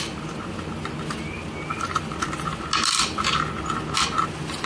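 Small metal clicks and clinks from a brass lock cylinder and small steel tools being handled on a wooden bench, with the loudest cluster of clinks about three seconds in and a single click a little after four seconds.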